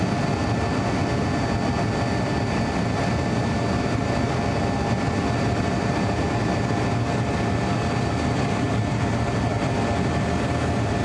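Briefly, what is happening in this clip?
Cabin noise of an Avro RJ85 jet in its climb after take-off: its Honeywell LF507 turbofans run at a steady high power under an even rush of airflow. A few steady whining tones sit on top.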